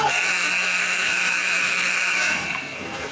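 Arena scoreboard horn sounding one steady, buzzing note for about two seconds, starting just under half a second in, then cutting off.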